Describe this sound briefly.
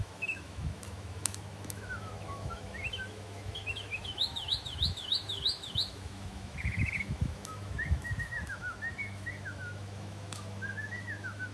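A songbird singing varied phrases of whistled chirps.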